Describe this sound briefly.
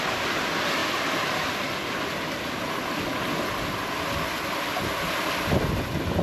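Strong wind and breaking waves rushing past a sailboat under way in rough seas.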